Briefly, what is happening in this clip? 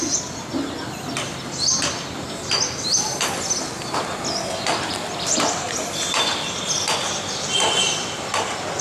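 Small birds chirping, short high chirps repeated in quick runs over a faint steady background hiss.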